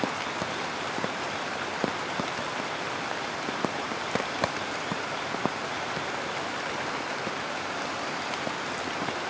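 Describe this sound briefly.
Rain falling on the leaves of the Amazon rainforest canopy.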